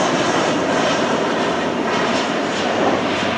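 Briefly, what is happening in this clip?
Airbus A320's jet engines on landing approach.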